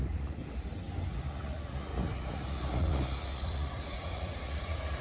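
Steady low rumble of a vehicle driving slowly, heard from inside, with a brief swell about two and a half seconds in.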